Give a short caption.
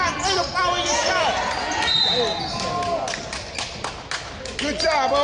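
A basketball bouncing on a hardwood gym floor during live play, amid many short high sneaker squeaks and indistinct shouting voices.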